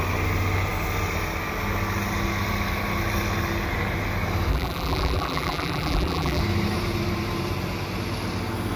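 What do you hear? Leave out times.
Heavy diesel engines of a large self-propelled snowblower and the dump trucks beside it running hard with a steady low drone, while the snowblower's rotor throws snow into a truck's box.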